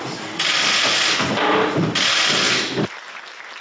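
An audience applauding in two loud waves, dying away about three seconds in.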